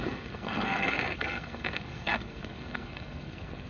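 A metal spoon stirring and scraping against the inside of a clay pot of curry. There is a rasping scrape about a second in, then a short sharp knock against the pot.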